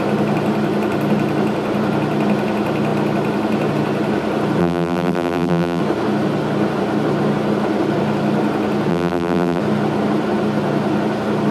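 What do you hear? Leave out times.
Logan metal lathe running steadily under power, with a regular low pulse in its drive, while a carbide tool takes a light interrupted cut on a round part.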